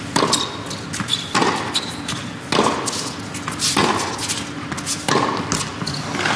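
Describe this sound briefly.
Tennis rally on an indoor hard court.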